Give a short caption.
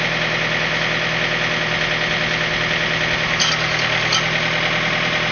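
John Deere 110 TLB's diesel engine running steadily.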